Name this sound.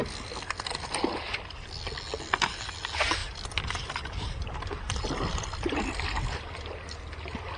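water splashing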